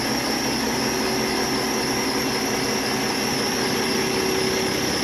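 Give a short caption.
2015 Cummins ISX15 inline-six diesel engine running steadily on a test stand, with a steady high-pitched whine over the engine sound; it runs well.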